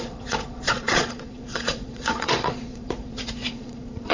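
A deck of tarot cards being shuffled by hand: a run of irregular, quick clicks and slaps of card on card, the loudest near the end.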